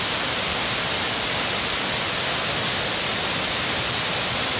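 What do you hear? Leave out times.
Kapuzbaşı waterfall pouring.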